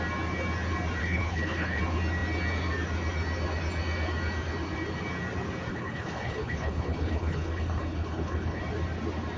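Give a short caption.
Diesel locomotive idling at close range: a steady low rumble with a thin, steady whine above it.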